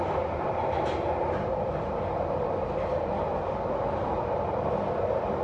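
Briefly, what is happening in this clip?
Interior of a London Underground 1972-stock tube train running at speed through a tunnel.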